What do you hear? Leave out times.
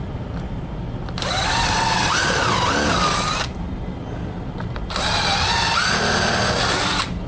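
Cordless drill boring pilot holes through wooden fence pickets.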